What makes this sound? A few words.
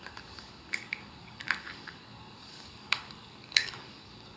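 plastic toy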